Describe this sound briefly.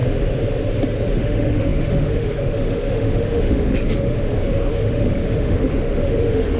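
Steady rumble of wind and road noise on the microphone of a camera riding along on a road bike.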